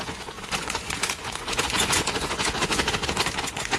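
Potting soil being added around a repotted plant's roots in a plastic pot: a dense, irregular run of small crackles and ticks.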